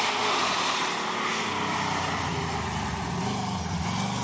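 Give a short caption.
A hillclimb race car approaching under power.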